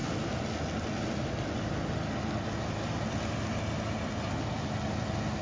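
Claas Lexion 650 combine harvester with a maize header running steadily in a maize field: a constant engine drone over a broad mechanical rush of noise.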